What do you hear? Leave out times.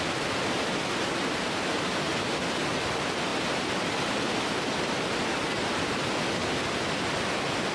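Steady rushing of water cascading over rocks, from a rocky stream and a tiered waterfall.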